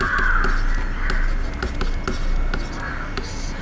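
A few short, harsh, faint cawing calls of a bird in the background, with light ticks of a stylus writing on a tablet and a steady low electrical hum.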